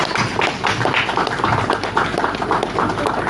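Scattered applause from a small crowd: irregular sharp claps, several a second, over a background of crowd noise.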